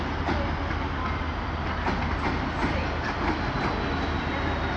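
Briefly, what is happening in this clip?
Class 66 diesel-electric freight locomotive running as it passes with its two-stroke V12 engine humming steadily.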